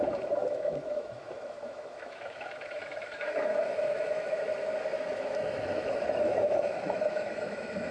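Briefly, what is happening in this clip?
Underwater sound of scuba regulators.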